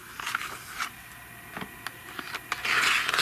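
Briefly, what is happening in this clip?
A hardcover picture book being handled and opened, its paper pages turned.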